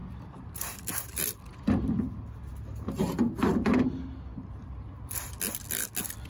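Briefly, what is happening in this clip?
Heavy wet stones being handled and set down on a hard surface.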